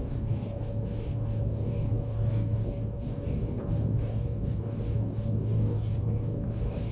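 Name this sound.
motor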